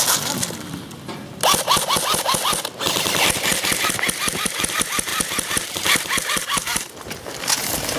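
Airsoft AK-pattern rifle firing in long bursts. It is a rapid, even string of shots that starts about one and a half seconds in and runs for about five seconds, with a brief break about a second after it starts.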